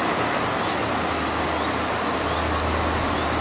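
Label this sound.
insect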